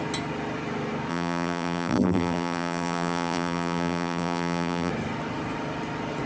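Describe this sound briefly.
Wire whisk and bowls clinking and knocking now and then as cake batter is poured and whisked in a stainless steel bowl.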